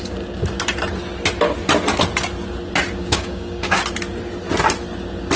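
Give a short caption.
Plastic bottles, aerosol cans and cardboard boxes being picked up, moved and set down inside a cabinet: an irregular run of light knocks and clatter.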